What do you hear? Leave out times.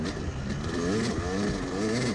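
Single-cylinder two-stroke Yamaha 250 dirt bike engine, loud and continuous under hard riding.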